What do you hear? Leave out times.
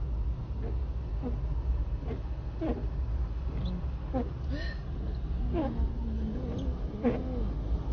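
Steady low rumble of a car's engine and tyres heard from inside the cabin, driving slowly on a snow-covered road.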